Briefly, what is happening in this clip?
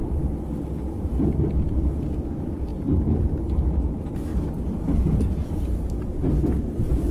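Running noise heard inside the passenger cabin of a JR Hokkaido 789 series 1000 electric train: a steady low rumble from wheels and track, with a few faint clicks, as the train comes in to its station stop.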